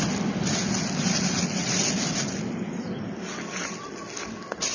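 Rustling and crumbling of hands working loose red volcanic soil in a black plastic grow bag. The noise stops and starts several times.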